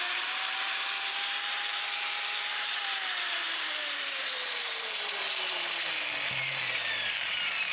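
A 2.2 kW angle grinder is test-run after lying unused. Its motor whine rises as it spins up for about three seconds, then falls steadily as it runs down.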